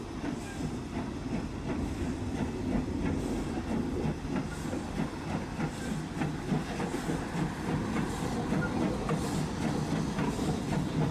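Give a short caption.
Steam locomotive NM25 working a passenger train, its exhaust chuffing in a steady beat with steam hiss, growing steadily louder as it approaches.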